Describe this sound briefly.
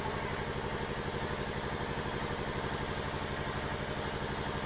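An engine idling steadily, with an even, rapid throb.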